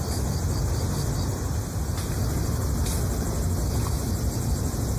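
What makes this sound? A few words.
insect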